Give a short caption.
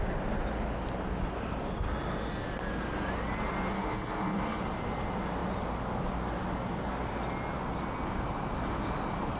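Distant whine of a small electric RC plane motor, wavering up and down in pitch as the throttle changes, over a steady background of noise.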